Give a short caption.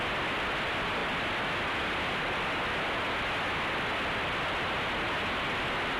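Loud, steady static hiss with no pitch or rhythm, the noise of an analog FPV video receiver's audio channel.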